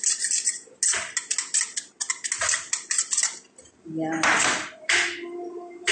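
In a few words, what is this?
dishes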